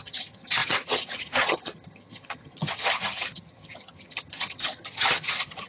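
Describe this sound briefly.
Foil wrapper of a trading card pack being torn open and crinkled by hand, in irregular bursts of crackling and rustling.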